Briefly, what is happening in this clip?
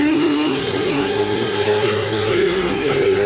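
A 2WD pulling truck's engine run at full throttle under load.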